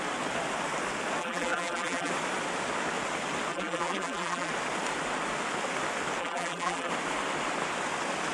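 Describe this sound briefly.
Steady rushing of water from a fountain aerator spraying on a trout pond.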